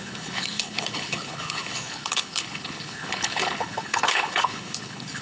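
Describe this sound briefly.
Kitchen knife peeling and slicing the skin off a green fruit: irregular short scrapes and clicks of the blade.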